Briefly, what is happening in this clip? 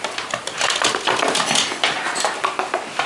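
Baby squirrel's claws scratching and clicking on a wooden floor in quick, irregular flurries as it play-wrestles with a person's hand.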